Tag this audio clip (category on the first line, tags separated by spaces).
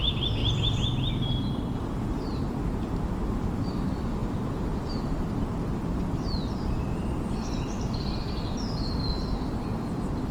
Soundscapes > Nature
natural-soundscape field-recording modified-soundscape sound-installation data-to-sound weather-data Dendrophone phenological-recording nature raspberry-pi